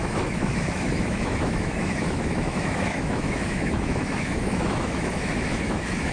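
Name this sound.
passenger train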